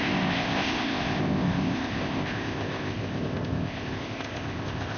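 Semi truck's engine droning as it passes close by on a snow-covered highway, over a steady wash of tyre and traffic noise. The engine drone fades after about two seconds, leaving the steady road noise.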